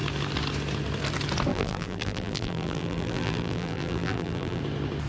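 A chainsaw-felled cottonwood trunk comes down, with sharp cracking and a crash of breaking limbs about one and a half seconds in. A machine engine runs steadily underneath.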